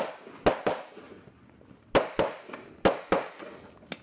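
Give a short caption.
A shot timer's start beep.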